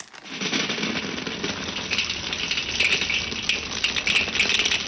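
Milk chocolate chips poured into an empty stainless steel bowl: a loud, dense rattle of many small pieces striking the metal, starting about half a second in.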